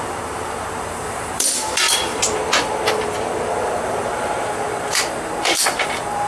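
Suppressed Browning Buck Mark .22 LR pistol firing through an SWR Spectre suppressor: short, sharp cracks with the metallic clack of the action, in a cluster about one and a half seconds in and another about four and a half to five and a half seconds in. Each shot is quiet enough that the dink of bullets striking a target box downrange can be heard.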